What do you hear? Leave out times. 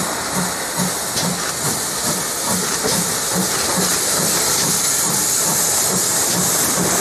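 GWR Large Prairie 2-6-2 tank locomotive no. 5199 passing slowly with a train of carriages: a steady hiss of steam over a quick even beat, with the clatter of the carriage wheels.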